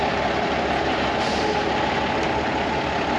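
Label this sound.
vehicle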